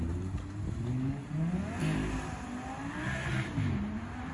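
A supercar engine accelerating hard away, its pitch climbing and dropping back at each gear change.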